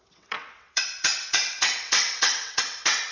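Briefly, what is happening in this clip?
Hammer striking a steel punch to drive out a drilled-out fastener: a few light taps.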